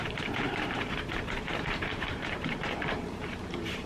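A paintbrush dabbing and scrubbing paint around on a paper plate, mixing black and orange paint, making quick irregular scratchy ticks that thin out after about three seconds.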